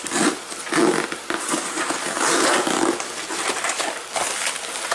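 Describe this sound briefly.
Zipper on the top flap of a Nelson-Rigg fabric motorcycle tank bag being drawn open in a few short pulls, with rustling of the bag's fabric as it is handled.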